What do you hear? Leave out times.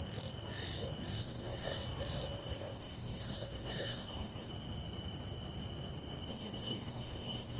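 Night chorus of crickets.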